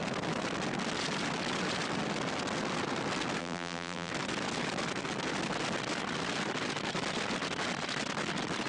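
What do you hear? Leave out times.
Steady rush of wind on the microphone of a Champion bass boat running at speed across the water, with its Mercury outboard motor running beneath.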